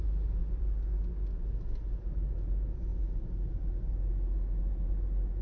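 A car driving at steady speed, heard from inside the cabin: a continuous low rumble of road and engine noise.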